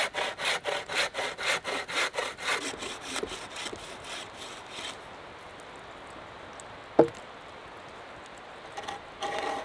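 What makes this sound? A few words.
hand saw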